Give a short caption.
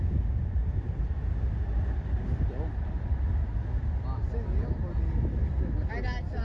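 Car driving at highway speed: a steady, loud rumble of road and wind noise, with faint voices underneath.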